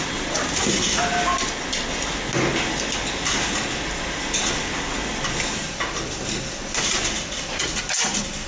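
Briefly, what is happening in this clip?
Wire cage bars rattling and clicking as a kitten paws and climbs at them. The knocks come irregularly.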